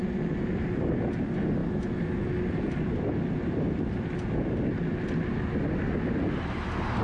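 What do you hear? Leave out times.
Wind rushing over the microphone while riding a 3000 W 48 V electric dirt bike, with the motor's steady whine underneath.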